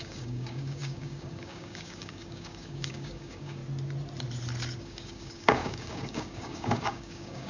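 Plastic pieces of a star-shaped twisty puzzle clicking and rubbing as the hands try to turn and pull its layers apart. There are a few light clicks, and a sharp clack about five seconds in with another about a second later.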